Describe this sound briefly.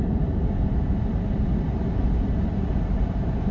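Steady low rumble of a vehicle being driven: engine and road noise, even throughout.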